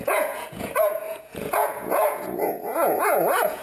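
Dog vocalizing excitedly: several short bark-like calls, then a longer yowling call near the end whose pitch wavers up and down.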